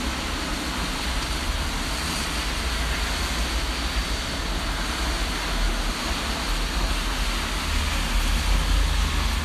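Steady rain falling, a constant hiss with a low rumble underneath.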